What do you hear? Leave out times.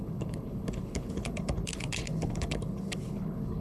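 Computer keyboard being typed on: irregular key clicks.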